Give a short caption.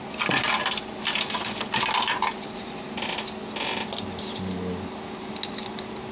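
Scattered sharp clicks, rattles and scrapes of hard plastic and a circuit board being handled, as the board of a cordless phone base station is pried off its connector and lifted out of its plastic case. The clicks come in short clusters.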